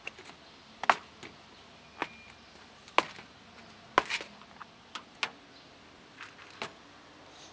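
Sharp plastic clicks and knocks, about a dozen spread irregularly with three loud ones in the middle, from a clear plastic food box of cat kibble as its snap-on lid is handled and the box is set down on concrete.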